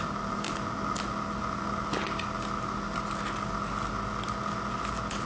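Plastic sauce packet being torn open and squeezed in the fingers: scattered soft crinkles and clicks over a steady background hum.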